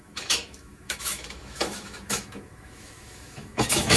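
Light clicks and knocks from a dishwasher being opened and its racks handled, with a louder clatter about four seconds in.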